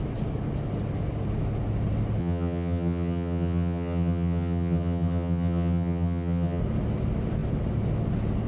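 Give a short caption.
Semi-truck's diesel engine droning steadily at highway speed, heard inside the cab over road rumble.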